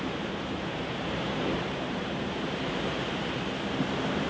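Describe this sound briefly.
Heavy storm surf breaking and washing around a breakwater, a steady rushing roar that swells and eases, with wind buffeting the microphone. A few louder thumps stand out.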